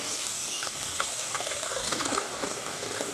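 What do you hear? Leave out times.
Kitchen faucet running a steady stream of water while apples are rinsed under it by hand, with a few light knocks as the apples are handled over the sink and bowl.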